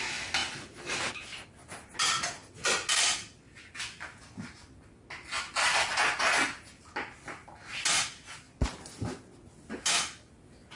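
Wallpaper being worked along the ceiling edge with a plastic smoothing spatula (marouflette): a hissing stroke over the paper at the start, then short scraping and rustling strokes at irregular intervals.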